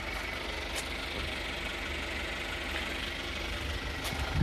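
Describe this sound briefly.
A 2006 Kia Sportage's engine idling steadily, broken by a few sharp thumps of its doors being shut.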